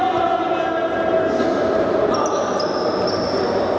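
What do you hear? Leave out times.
Indoor futsal play in an echoing sports hall.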